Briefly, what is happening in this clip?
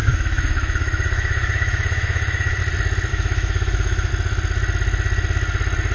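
ATV engine idling steadily, a low rumble with a faint whine above it, swelling slightly a couple of times.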